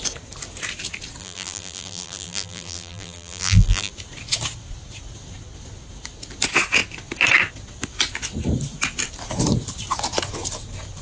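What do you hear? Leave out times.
Hands stretching, squeezing and folding slime: irregular sticky clicks and crackles as it pulls apart and presses together, coming in bursts with quieter stretches between.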